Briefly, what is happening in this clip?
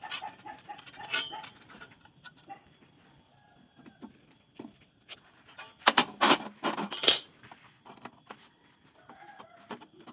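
Small steel pieces and a steel rule being handled on a steel workbench: about a dozen short metallic clinks and scrapes, spaced irregularly with quiet gaps between them.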